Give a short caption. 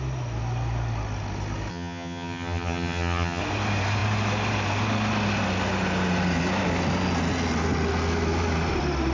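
Tractor engine running.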